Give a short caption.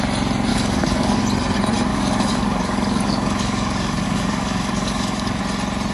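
A tractor engine running steadily at an even pitch.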